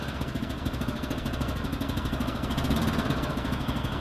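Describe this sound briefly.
Maxi-scooter engine idling steadily.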